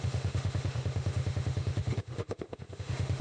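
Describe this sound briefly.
Small motorcycle engine running steadily at low speed while the bike is ridden on a flat tyre.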